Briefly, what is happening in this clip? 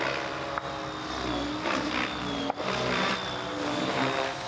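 Align T-Rex 700 DFC electric RC helicopter in aerobatic flight: rotor noise with a steady high whine, its pitch rising and falling as it manoeuvres.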